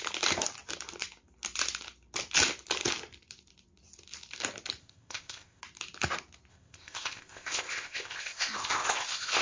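Crinkling of a blind-box figure's sealed plastic foil bag being handled and squeezed, in irregular bursts with quieter gaps in the middle.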